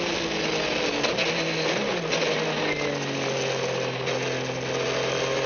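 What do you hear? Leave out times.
Race car engine heard from inside the cabin while lapping a circuit.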